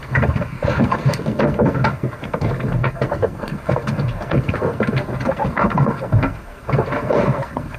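Small fishing boat on a choppy sea: water slapping against the hull, with irregular knocks and clatter over a low rumble.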